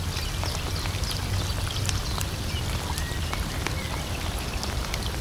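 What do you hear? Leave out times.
Rain falling on a lake surface: a steady patter of many small raindrop ticks, with a few faint short chirps.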